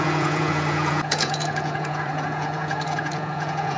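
Manual metal lathe running steadily as it turns a small metal firing pin. About a second in the sound changes abruptly, and a few sharp metal clinks follow from the chuck key being worked at the stopped chuck, over a quieter steady hum.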